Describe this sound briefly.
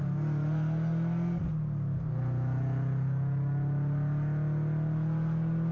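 A 2013 Scion FR-S's flat-four engine and single-exit exhaust, heard from inside the cabin, droning as the revs rise and fall.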